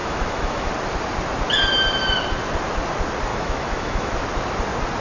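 Steady wind in a conifer forest, with low rumbling on the microphone. About one and a half seconds in, a bird gives one short, clear call, a level tone with overtones lasting under a second.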